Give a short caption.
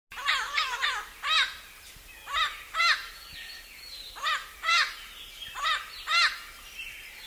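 Amazon parrot calling.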